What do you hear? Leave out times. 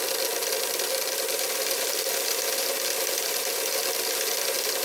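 A few faint clicks.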